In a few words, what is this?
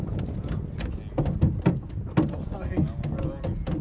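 wind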